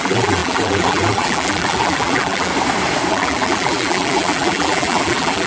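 Steady rushing background noise of running water, with no clear single event.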